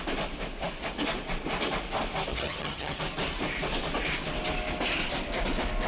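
Train running, its wheels clattering quickly and evenly over the rail joints. A steady held tone joins in about four and a half seconds in.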